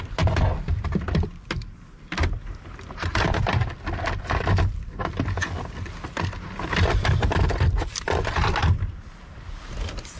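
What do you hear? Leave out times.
Irregular clattering, rattling and knocking on a kayak as a freshly caught bluefish and fishing tackle are handled, in clusters.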